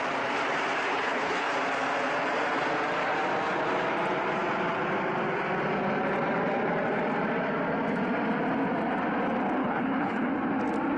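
Six F-15 twin-engine jet fighters flying over in close formation: a loud, steady jet roar whose tone shifts slowly as they pass. It cuts off suddenly near the end.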